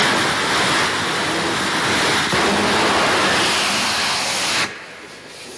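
Hybrid rocket engine firing on a trailer-mounted static test stand: a loud, steady roar of rushing exhaust that cuts off suddenly about four and a half seconds in, leaving a quieter hiss.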